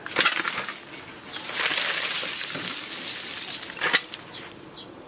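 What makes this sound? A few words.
charcoal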